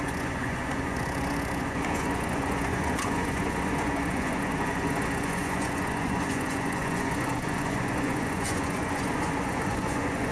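Car engine idling steadily, heard from inside the cabin, with a single click about two and a half seconds in.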